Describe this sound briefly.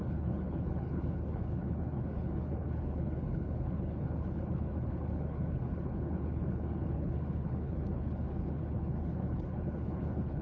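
Steady cabin noise inside a Boeing 737-800 in flight: a constant low roar of engines and rushing air.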